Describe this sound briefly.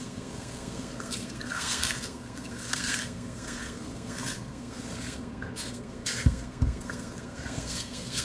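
Icy, slushy dongchimi broth ladled into a bowl of noodles, splashing and trickling, with a few sharp knocks.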